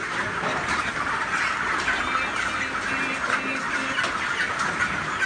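A large flock of 26-day-old broiler chickens calling all at once, a dense, steady din of many overlapping chick calls.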